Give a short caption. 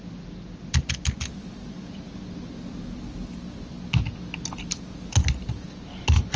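Computer keyboard typing in quick runs of keystrokes.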